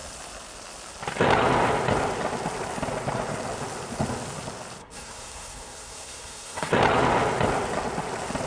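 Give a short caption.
Thunderstorm sound.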